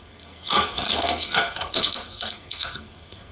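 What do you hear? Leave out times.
Irregular clicks and scrapes of the metal cover of a set-top box's RF box being pried and bent off its circuit board.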